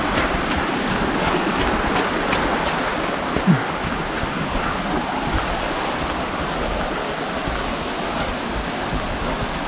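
Mountain stream rushing over small cascades beside the trail, a steady rushing noise, with the runner's footfalls on the path and a brief louder thump about three and a half seconds in.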